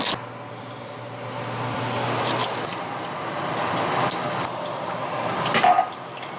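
Food frying with a steady sizzle in a wok and a pan of hot oil as it is stirred with a wooden spatula. A few short knocks or clinks of utensils on the pans cut in, the loudest a little after five seconds in.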